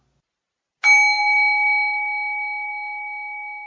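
A bell struck once about a second in, ringing with a clear tone that slowly fades, marking the end of the meditation.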